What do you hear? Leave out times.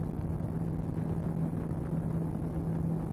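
Speedboat's twin outboard motors running steadily at high speed, a constant drone over the rush of the wake and wind.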